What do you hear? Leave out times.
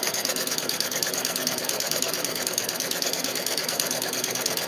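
Feiyue multi-needle commercial embroidery machine running, its needle head stitching rapidly in a steady, even rhythm.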